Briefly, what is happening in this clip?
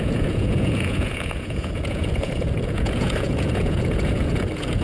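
Mountain bike riding down a gravel forest singletrack, heard from a camera carried on the bike: steady rumble and rattle of tyres on loose stones.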